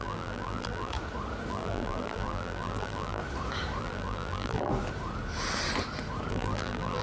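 A faint siren-like warbling tone that rises and falls quickly over and over, about three times a second. There is a short thud about four and a half seconds in.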